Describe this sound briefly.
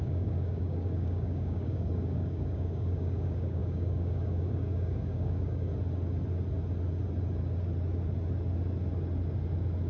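Embraer 195 airliner's cabin noise in the climb after take-off: the GE CF34-10E turbofan engines and the airflow past the fuselage make a loud, steady low drone, heavy in the bass, heard from a seat over the wing.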